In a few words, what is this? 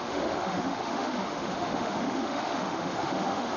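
water splashing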